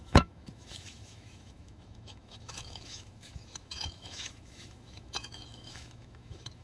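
Hand trowel digging into soil: scattered scrapes and gritty crunches of the blade working the earth, after one sharp knock about half a second in.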